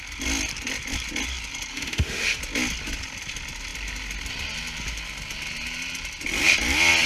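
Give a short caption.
Enduro motorcycle engine heard close up from on the bike, revving up and down again and again as the rider opens and closes the throttle through a sandy track. Short knocks and clatter from the bike running over bumps come through between the revs.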